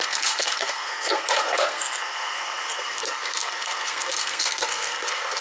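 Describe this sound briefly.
Kitchen handling noise: a run of light clicks, taps and clatters as a glass bowl of broccoli and other utensils are moved about.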